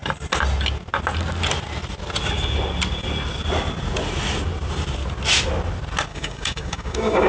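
Sharp light clicks and handling noise of a wire spring retaining clip and an HS1 halogen bulb being fitted into a plastic motorcycle headlight housing; a handful of separate clicks, over a low steady rumble.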